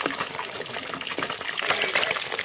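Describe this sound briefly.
Pieces of mrigal fish sizzling and crackling as they fry in hot oil in an iron wok. The sizzle comes and goes with abrupt changes.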